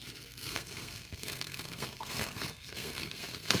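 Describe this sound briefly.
Woven plastic sack crinkling and rustling as hands grip and fold its rim around a planted tree's roots.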